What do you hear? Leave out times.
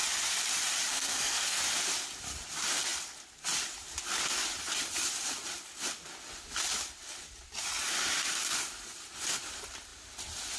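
Dry stalks and leaves rustling and crackling as they are dragged and gathered up by hand.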